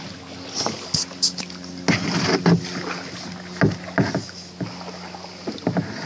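Kayak being paddled: water swishing around the paddle and hull, with several sharp knocks of the paddle against the kayak hull.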